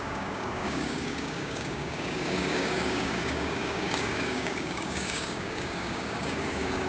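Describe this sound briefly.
Steady street traffic noise mixed with an egg omelette and ham frying on a flat-top griddle, with a few short clicks of metal tongs and a spatula.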